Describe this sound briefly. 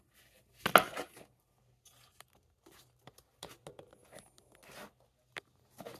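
Hands handling wires and connectors at a battery: irregular rustles, scrapes and sharp clicks.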